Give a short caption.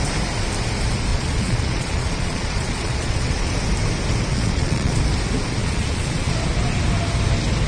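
Heavy rain falling steadily on a paved courtyard: an even hiss with scattered faint drop ticks.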